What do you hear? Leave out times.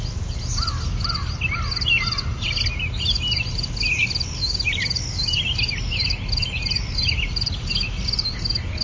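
Forest birdsong: many small birds chirping and calling in quick, short notes.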